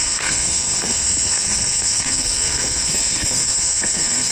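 Steady high-pitched chorus of insects in the forest, with a few scattered faint ticks over it.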